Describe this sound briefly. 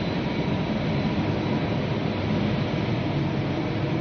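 Rice crispy extrusion production line running: a loud, steady machine drone with several constant whining tones in it.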